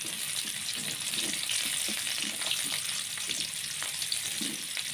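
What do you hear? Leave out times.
Garlic frying in hot oil in a pan: a steady sizzle, stirred, with frequent short knocks and scrapes against the pan. The sizzle gradually gets quieter.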